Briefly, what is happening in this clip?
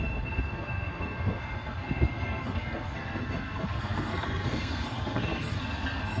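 A BNSF diesel freight locomotive's air horn sounds for the crossing.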